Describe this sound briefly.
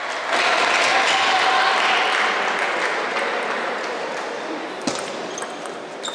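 Celluloid table tennis ball in play.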